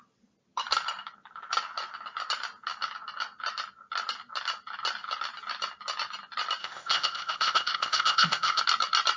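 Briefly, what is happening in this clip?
Sphere magnet rattling and clicking against a small glass cup on a pulsed coil, each tap making the glass ring.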